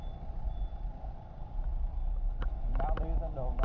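Steady low rumble of riding a motor scooter through city traffic, with the scooter's engine and road noise close to the microphone. A faint, high, on-off beeping runs through the first second, and a voice is briefly heard near the end.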